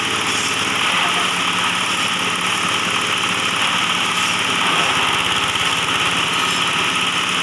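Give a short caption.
Belt-driven grass chopper and hammer mill running at speed, a loud, steady mechanical drone of its power unit and spinning rotor, while grass stalks are fed through it and chopped.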